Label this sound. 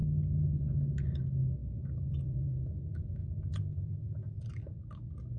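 car interior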